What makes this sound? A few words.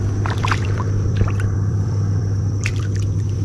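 tarpon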